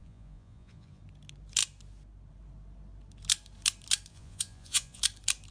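Mini OTF (out-the-front) automatic knife firing its blade out and back in: sharp metallic snaps, one about two seconds in, then a quick run of about eight, roughly three a second.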